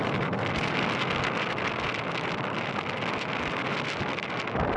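Wind buffeting the phone's microphone: a loud, steady rushing hiss with crackle that fades down about a second after the end.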